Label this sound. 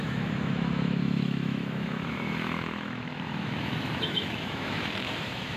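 vehicle engine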